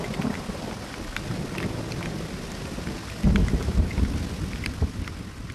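Thunderstorm: steady heavy rain with thunder rumbling, one roll at the start and a louder one breaking suddenly about three seconds in.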